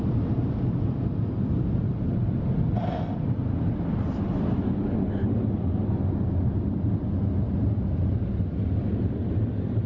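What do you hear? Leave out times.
Touchless car wash dryer blowers blasting air over the minivan, heard from inside the cabin as a loud, steady, deep rush.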